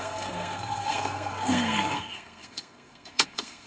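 Inside a car, a seatbelt is drawn across the chest while a steady low hum runs for about two seconds and then stops. Two sharp clicks follow near the end, the second one louder.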